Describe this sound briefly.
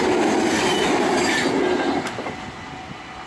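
Level crossing warning bell ringing steadily with the barriers down.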